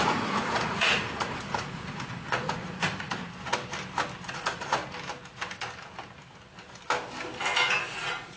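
Clicks and knocks of plastic against a steel computer case as a fan assembly is worked into its top bay: one sharp knock about half a second in, then scattered lighter clicks.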